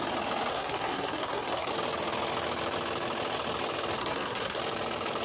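John Deere tractor and the maize harvesting machine it drives, running steadily with an even mechanical drone.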